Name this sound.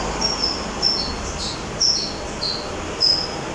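goldfinch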